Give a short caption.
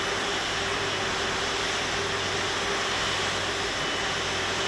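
Rolls-Royce Trent 700 turbofans of an Airbus A330-343 running at taxi idle, a steady jet whine.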